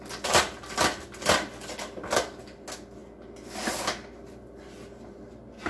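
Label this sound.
plastic wrap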